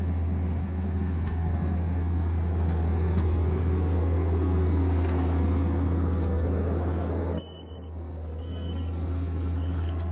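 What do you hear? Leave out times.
Diesel engine of a Kubota compact track loader running steadily with a low drone while it pushes dirt with a grading blade.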